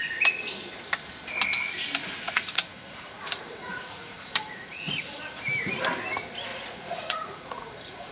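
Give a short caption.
Garden ambience: small birds chirping on and off, faint voices now and then, and scattered sharp clicks.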